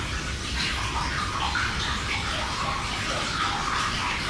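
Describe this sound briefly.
Hot water pouring into a bathtub during a gas water heater's automatic bath fill: a steady rushing, splashing hiss that grows slowly louder.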